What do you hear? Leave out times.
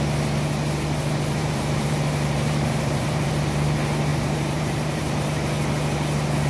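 Large band sawmill running steadily.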